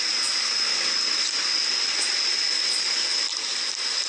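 Steady outdoor background noise picked up by a body-worn camera's microphone: a continuous rushing hiss with a constant high-pitched whine over it and a few faint ticks.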